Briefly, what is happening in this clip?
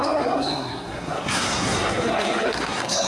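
Basketball being played in a large, echoing gym: indistinct shouting from players and onlookers, the ball bouncing on the court, and short high-pitched sneaker squeaks on the floor.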